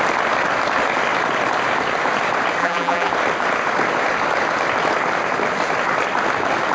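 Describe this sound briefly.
Congregation applauding.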